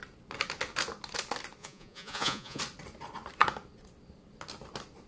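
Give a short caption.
Plastic Plarail toy train track pieces clacking and rattling together as they are lifted out of a cardboard box and stacked, with cardboard scraping. The clicks are irregular.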